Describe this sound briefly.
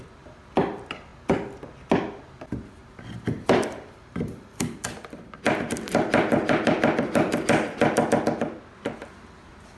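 Wooden mallet striking a chisel into the edge of a cedar board.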